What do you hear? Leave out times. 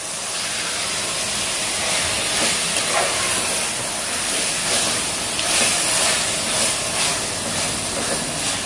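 Marinated mutton sizzling as it is scraped into hot onion-tomato masala in a pressure cooker and stirred, a steady frying hiss throughout.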